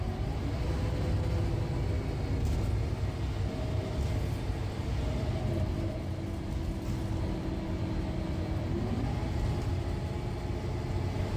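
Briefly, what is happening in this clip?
Scania K310UA articulated bus heard from inside the cabin while under way: a steady low rumble with an engine and transmission whine that rises and falls with speed, stepping in pitch a few times.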